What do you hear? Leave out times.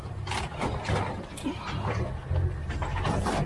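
Knocks and scrapes of a pot rope being hauled in over the side of a small boat.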